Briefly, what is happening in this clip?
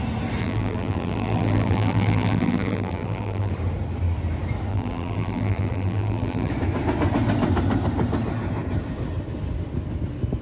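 Double-stack intermodal container train rolling steadily past, its well cars rumbling and rattling with continuous wheel clatter over the rail joints.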